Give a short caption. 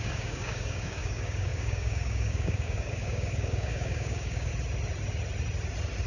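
Steady low outdoor rumble.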